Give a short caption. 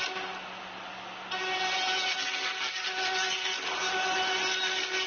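Router spindle on an industrial robot arm milling a stack of wood panels: a steady high whine with the rasp of the bit cutting wood.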